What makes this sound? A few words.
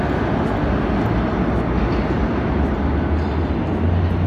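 subway train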